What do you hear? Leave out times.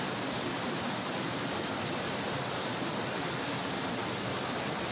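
Small rocky mountain stream splashing down a series of little falls: a steady, continuous rush of water. A few faint high chirps come through now and then.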